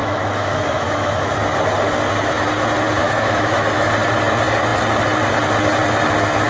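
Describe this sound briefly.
John Deere 7530 tractor's six-cylinder diesel engine running steadily while it pulls a rotavator through the soil, with a held engine tone over a low hum. It grows steadily louder as the tractor comes closer.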